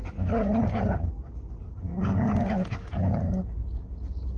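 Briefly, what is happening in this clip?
Dogs play-growling in several short bouts while tugging a ball between them in a game of tug-of-war.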